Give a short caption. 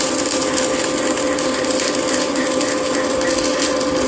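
Stick welding on a steel fence: the arc crackles and sizzles steadily, with a faint steady hum underneath.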